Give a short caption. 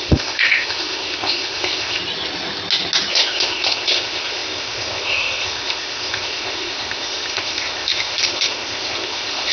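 Masala gravy simmering in an aluminium kadai with a steady quiet bubbling, broken by scattered sharp clicks and taps as eggs are cracked into it.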